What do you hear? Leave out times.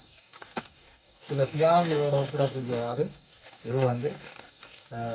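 A man talking in short spells with pauses between them.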